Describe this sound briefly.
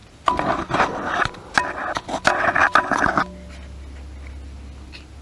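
Clattering and scraping of hand tools being rummaged in a plastic tub.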